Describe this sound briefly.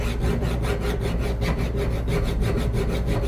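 Hand file scraping back and forth along a metal rod clamped in a bench vise: a run of quick strokes.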